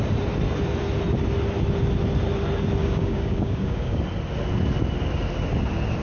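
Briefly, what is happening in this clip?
Vaporetto waterbus diesel engine running with a steady droning hum and a deep rumble.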